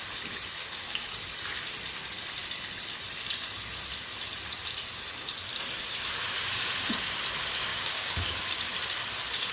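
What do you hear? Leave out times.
Fish pieces sizzling as they fry in hot oil in a karahi.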